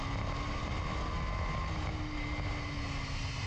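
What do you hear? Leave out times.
Motorcycle engine running under way, its note rising and falling with the throttle and dropping sharply a few times, over a heavy rush of wind.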